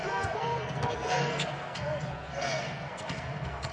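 Basketball being dribbled on a hardwood court, irregular sharp bounces, with faint voices in the arena behind.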